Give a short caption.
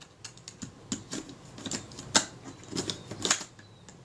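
Irregular small clicks and ticks of metal camera parts as the front mechanism of a Kodak Retina IIIc is worked back and forth by hand.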